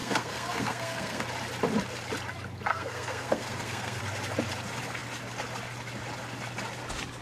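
Pedal boat's paddle wheel churning the lake water as it is pedalled along: a steady splashing and trickling.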